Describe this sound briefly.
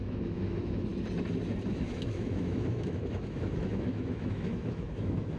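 Steady low rumble of heavy diesel machinery working a scrap yard, with occasional clanks of scrap metal being unloaded.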